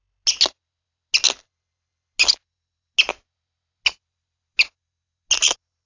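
Computer mouse clicks, sharp and short, many of them doubled, about one a second with eight in all.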